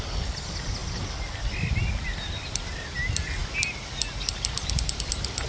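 Riverbank ambience: a steady low rumble, a bird chirping a few times about one and a half to three and a half seconds in, and a quick run of faint high ticks through the second half.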